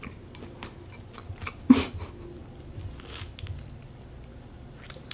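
A person chewing a mouthful of fried rice close to the microphone, with small scattered mouth clicks and one brief louder sound about two seconds in.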